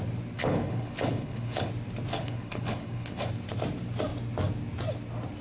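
Chef's knife slicing a vegetable stalk diagonally on a plastic cutting board: a sharp knock each time the blade meets the board, about two a second, with the first few strongest. A steady low hum runs underneath.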